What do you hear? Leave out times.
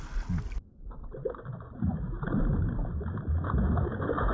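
Water sloshing and splashing around a landing net held in a shallow river as a caught brown trout thrashes in it.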